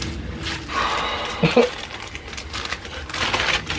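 Clear plastic bag crinkling as it is handled and opened by hand, with a short louder noise about halfway through.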